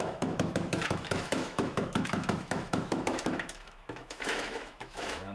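Putty knife chipping and prying at a layer of ice on the plastic floor of a refrigerator's bottom freezer: ice built up from a frozen drain line. Rapid knocks, several a second, for about three and a half seconds, then fewer and quieter.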